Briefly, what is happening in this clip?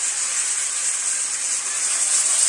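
Food frying in hot oil in a wok: a steady sizzle, with a few sharp clicks of metal tongs against the pan as the pieces are turned.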